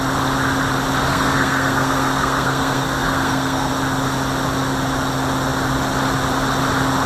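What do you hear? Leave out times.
Model airplane's motor and propeller running steadily at a constant pitch, heard on board.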